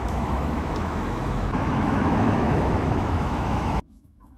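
Steady road-vehicle noise, a low even rumble with no clear engine note, cutting off suddenly about four seconds in.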